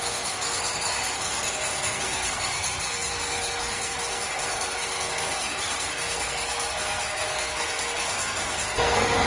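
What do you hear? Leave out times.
Sawmill saw cutting through wood: a steady rasping noise, with abrupt changes in loudness and tone a few times.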